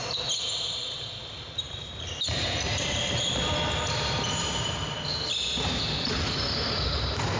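A basketball dribbled on a sports-hall floor during play, with sharp knocks of the ball and short high squeaks of sneakers on the court, echoing in the hall.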